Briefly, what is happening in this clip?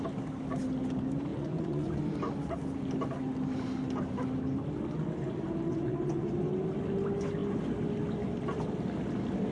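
Electric drive of a DC-converted Glastron speedboat whining under way.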